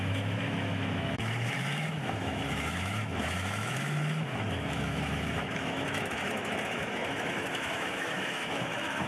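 An engine revving up and down several times, then steady heavy-machinery noise with crunching and scraping as a backhoe loader pushes a wrecked demolition-derby car.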